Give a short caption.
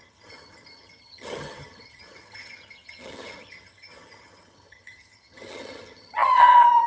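Beagle baying on a hare's trail.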